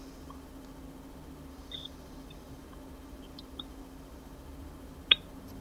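Low steady hum from an open microphone on a video call, with a few faint ticks and one sharp click about five seconds in.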